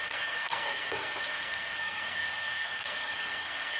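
K'nex plastic rods and connectors clicking as they are handled and snapped together, four short sharp clicks: three in the first second or so and one about three seconds in.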